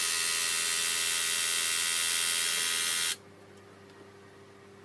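Graco TrueCoat 360 VSP handheld airless sprayer's electric pump running with a steady buzz as it sprays flushing water during cleaning. It cuts off suddenly about three seconds in.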